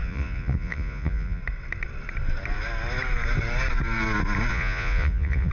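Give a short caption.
Suzuki RM125 two-stroke dirt bike engine, whose revs rise and fall repeatedly while riding, under a constant low rumble with scattered sharp knocks.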